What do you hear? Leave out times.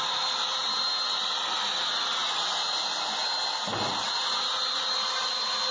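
Makita trim router running and cutting a groove along the edge of an MDF panel.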